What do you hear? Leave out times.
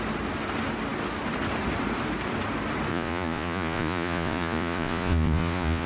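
Steady rain falling outside a window, a constant even hiss.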